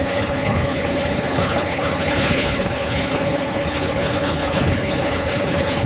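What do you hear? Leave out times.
Vehicles on the move: a steady engine drone over road and wind noise.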